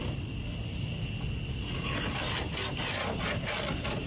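Short, irregular scratching strokes, several a second from about one and a half seconds in, of a pencil marking a cutting line along a straightedge on plywood. A steady high-pitched tone runs underneath.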